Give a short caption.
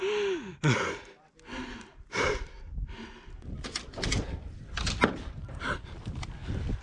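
Airsoft rifle firing in full-auto, several short bursts of rapid shots spaced through the stretch, with pauses between.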